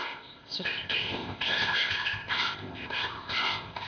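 Steel bricklayer's trowel striking and scraping red clay bricks as they are set in a wall: a run of sharp metallic clinks, each with a brief ring.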